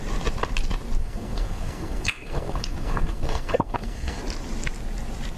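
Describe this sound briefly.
Close-miked eating: a person biting and chewing cherry tomatoes, with a dense run of wet mouth clicks and smacks.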